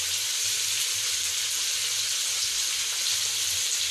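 Chicken pieces, green capsicum and freshly added tomato slices sizzling as they fry in an aluminium pot, a steady sizzle.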